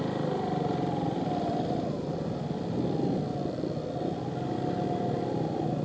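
Motorcycle engines running steadily at low, creeping speed.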